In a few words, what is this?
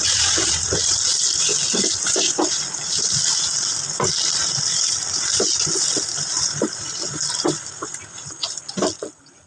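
water tap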